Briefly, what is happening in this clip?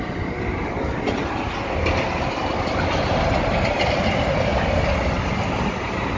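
A fairly steady low rumble of outdoor noise.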